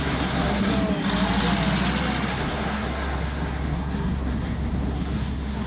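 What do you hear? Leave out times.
Diesel-electric locomotive engine of a passenger train running with a deep, steady hum.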